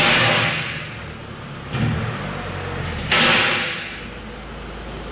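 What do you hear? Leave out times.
Ford Mondeo Mk5 2.0 L diesel car driving slowly into a workshop bay.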